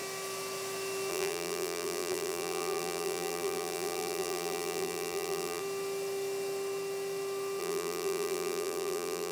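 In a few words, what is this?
shop vac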